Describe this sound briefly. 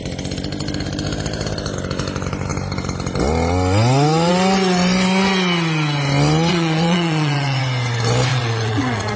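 Stihl brush cutter engine running at low speed.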